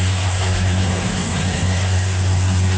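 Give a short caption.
Combine harvester's engine running steadily as it harvests rice: a constant low drone.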